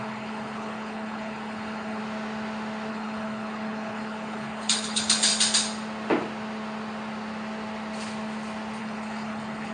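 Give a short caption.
Kitchen clatter: metal tongs and utensils knocking against pans and dishes in three short bursts of rapid clicks and knocks, over a steady low hum.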